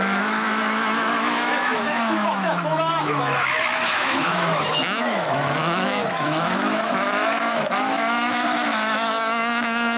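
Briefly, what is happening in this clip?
Rally car engines at full throttle on a tarmac special stage.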